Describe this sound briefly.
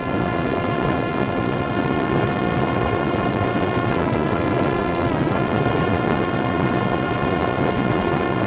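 Parrot Disco fixed-wing drone's electric motor and pusher propeller whining at high throttle in fast low-level flight, over wind rushing past the aircraft.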